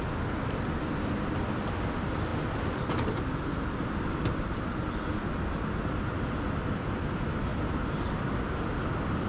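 Steady rumble of road traffic heard in the open air, with a few faint clicks about three and four and a half seconds in.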